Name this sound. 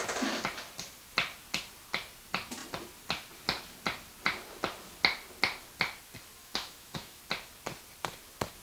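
clicks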